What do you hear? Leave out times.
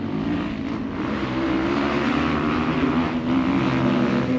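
Enduro dirt bike engine revving as it climbs a gravel track toward the listener.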